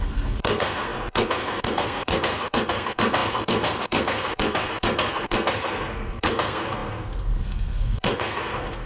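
Handgun shots in quick succession, about two a second for eleven shots, then two slower ones, each ringing out in the echo of an indoor range.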